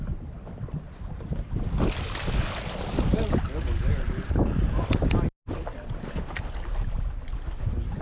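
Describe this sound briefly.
Wind buffeting the microphone on an open boat.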